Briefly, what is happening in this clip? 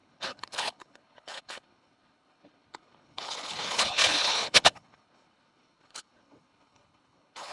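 Cordless driver running screws through a steel joist hanger into a wooden ledger board: a few short trigger pulls early.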